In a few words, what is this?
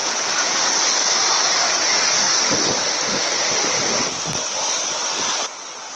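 ocean surf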